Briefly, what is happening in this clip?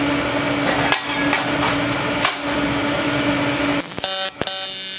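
AC TIG welding arc on 5000-series aluminum, buzzing steadily and loudly as it welds. The buzz breaks off briefly a few times.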